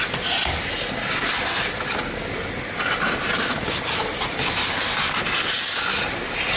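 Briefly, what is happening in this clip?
Pages of a small hard-bound book of prints on watercolour paper being handled and turned by hand: irregular paper rustling and rubbing swishes, with a few sharp light clicks.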